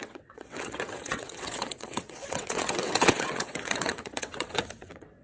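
Plastic chips packet (Bingo! Mad Angles) crinkling and crackling as it is handled and lifted, in irregular bursts that stop about five seconds in.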